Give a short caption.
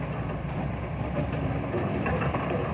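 Diesel engine of a log-grapple excavator running steadily under load, with scattered wooden knocks and clunks as the grapple handles pulpwood logs.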